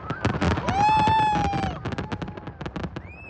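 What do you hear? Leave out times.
Fireworks in a dense barrage: many shells cracking and banging in rapid succession.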